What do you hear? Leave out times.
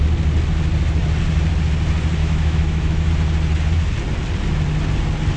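Lorry engine running at motorway speed, heard inside the cab, over steady tyre, road and rain noise from driving on a soaking wet road.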